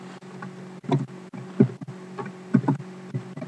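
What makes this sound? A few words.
knocks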